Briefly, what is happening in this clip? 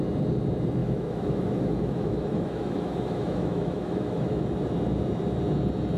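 Embraer 170 regional jet's CF34 turbofan engines heard inside the cabin as the plane rolls along the runway, speeding up for takeoff: a steady loud rush with a thin high whine.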